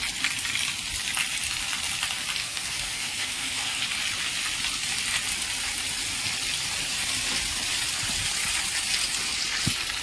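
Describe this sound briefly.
Heavy rain falling steadily on a paved lane and rooftops, a dense, even hiss. Water streams off the roof edge close by and splashes onto the ground.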